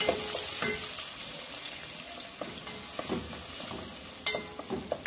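Chopped onions sizzling in hot oil in a steel kadai, just added and being stirred, with a spoon scraping and clicking against the pan. The sizzle is loudest at first and dies down gradually.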